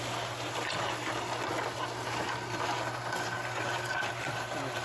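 MUD Mixer electric auger concrete mixer running with a steady low hum. Irregular sharp ticks and rattles come through as a bag of dry concrete mix is poured into its hopper.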